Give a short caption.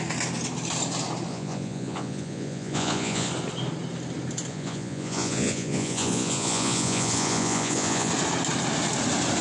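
Backhoe loader's diesel engine running while its arm crushes and pushes over a corrugated metal-sheet and timber shed, with crunching, scraping and clattering of the sheets and occasional sharp bangs.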